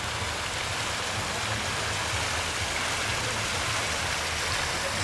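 Steady rushing of water, an even splashing hiss that carries on without a break.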